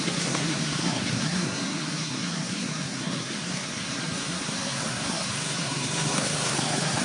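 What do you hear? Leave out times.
Motor vehicle engines running.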